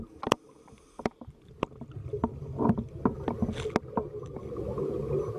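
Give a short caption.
Muffled underwater noise picked up through an action camera's waterproof housing: stretches of low rumbling, gurgling water sound broken by many sharp clicks and knocks against the housing.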